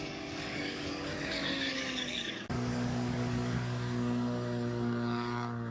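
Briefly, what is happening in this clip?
Drift cars running hard with engines revving and tires squealing in a slide.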